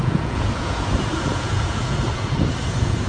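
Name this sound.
diesel train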